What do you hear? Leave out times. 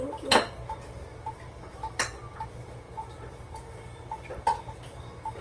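Steady light ticking, like a clock.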